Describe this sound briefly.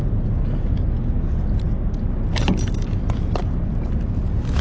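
Steady low wind rumble on the microphone. Over it come a few sharp clicks and knocks from a striped bass being handled on a plastic measuring board.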